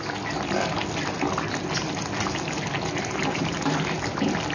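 Thick masala gravy bubbling and sputtering in a pan on low heat, with a few soft plops and knocks as pieces of fried chicken go in.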